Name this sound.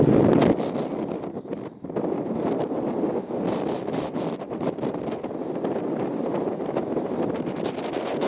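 wind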